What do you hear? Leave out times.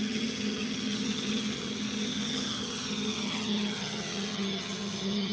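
Diesel Dodge Ram 2500 pickup engine held at full throttle while pulling a sled.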